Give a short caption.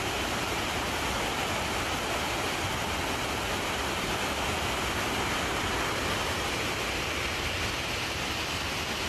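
Loud, steady rush of water pouring over a dam spillway.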